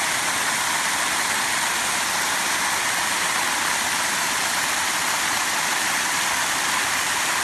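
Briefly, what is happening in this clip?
Long-arm paddlewheel aerator running: its ten raised impellers, turned at about 120 rpm by a 3 hp electric motor through a worm-gear reducer, churn and splash the pond water in a steady rush.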